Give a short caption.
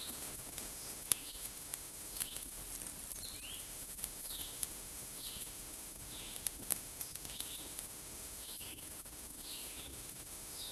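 Wood fire crackling with sharp pops over a soft hiss.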